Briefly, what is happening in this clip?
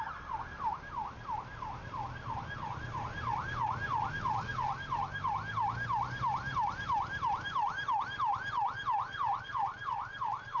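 UK emergency vehicle sirens.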